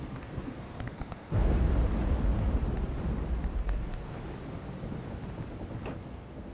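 Thunderstorm: steady rain with a sudden loud clap of thunder about one and a half seconds in, its rumble slowly dying away over the following seconds.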